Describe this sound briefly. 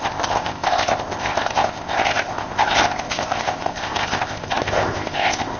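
Tennessee Walking Horse walking on a gravel driveway: a steady, uneven run of hoofbeats crunching on the gravel.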